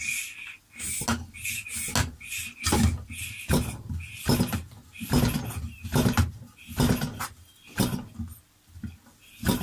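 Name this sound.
model aircraft engine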